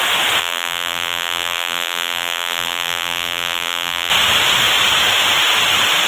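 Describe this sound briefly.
Heavy rain pouring down in a steady, loud hiss.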